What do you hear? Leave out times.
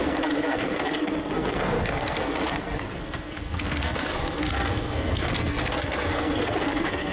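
Mountain bike being ridden on a rough dirt track: tyres rolling and crunching over loose stones, with many small rattles and knocks from the bike, and wind noise on the microphone.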